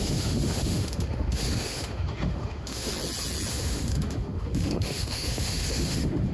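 Fishing reel being cranked steadily under the load of a hooked fish on a bent boat rod, a fine rapid mechanical whirr and click, with wind rumbling on the microphone.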